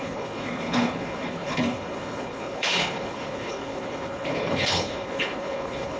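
Flat board pieces being handled on a workbench: four sharp knocks and clatters as they are set down and shifted, the loudest about two and a half seconds in. A steady hum runs underneath.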